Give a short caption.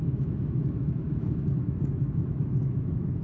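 Jet airliner cabin noise during landing.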